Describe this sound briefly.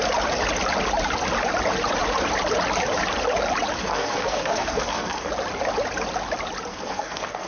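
Water running and trickling into aquarium tanks, a steady splashing hiss.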